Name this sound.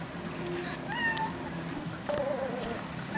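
cat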